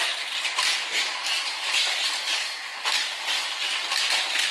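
Continuous plastic clattering and clicking of Hot Wheels toy cars and plastic track pieces being handled and run, with many small knocks throughout.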